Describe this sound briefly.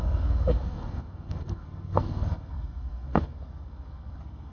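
Outdoor wind rumbling on the microphone, with occasional knocks as wooden hive boxes are handled.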